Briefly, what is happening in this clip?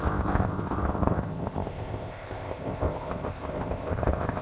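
Long freight train rolling past on the track, a steady low rumble, heavily overlaid by gusty wind buffeting the microphone.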